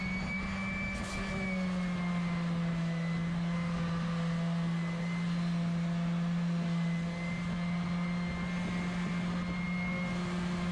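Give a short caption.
A Ridgid random orbital sander runs steadily, sanding cork, with a constant motor hum over the hiss of the abrasive.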